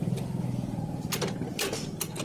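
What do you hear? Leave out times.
Aluminium motorcycle shift lever worked by hand.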